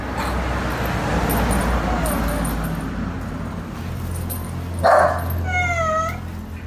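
An animal's short, harsh cry about four and a half seconds in, then a brief high, wavering, meow-like call.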